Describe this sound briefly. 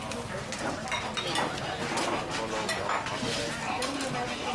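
Busy food-stall chatter: several voices talking in the background, with occasional clinks of dishes and cutlery.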